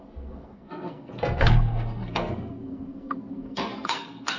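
A wall light switch clicked and a wooden bathroom door with a metal knob worked open: a series of clicks and knocks, the loudest a heavy knock about one and a half seconds in, then three sharp clicks near the end. A low steady hum starts about halfway through.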